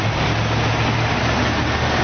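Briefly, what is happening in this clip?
Steady road traffic with a low, even engine hum, and wind rumbling on the microphone.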